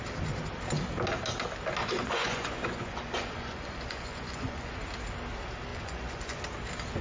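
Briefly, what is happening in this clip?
Ratchet wrench clicking in quick runs as it is swung back and forth on a rear camber arm bolt.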